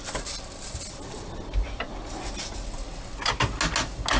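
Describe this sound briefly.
A plastic zip tie being pulled tight through its ratchet.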